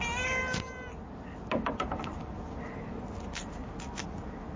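Domestic cat meowing once near the start: a single call about half a second long, rising and then held. A few short, light clicks and taps follow.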